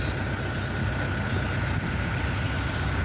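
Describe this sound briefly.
Kubota 4508 tractor's diesel engine running steadily.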